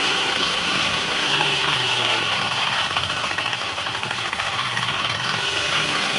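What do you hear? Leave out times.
Small stationary engine running on plastic pyrolysis oil, mounted on a belt-and-band-brake torque test rig. It runs steadily.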